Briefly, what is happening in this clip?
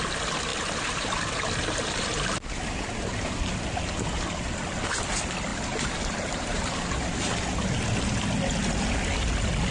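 Mountain stream flowing and trickling over rocks, a steady rush of water.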